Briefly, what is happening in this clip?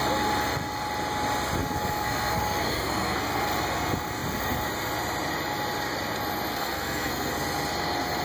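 A boom crane truck's engine running steadily while the crane hoists a packaged rooftop air-conditioning unit, with a faint steady whine running through it.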